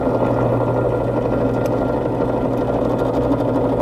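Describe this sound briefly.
Benchtop drill press motor running steadily with a constant hum.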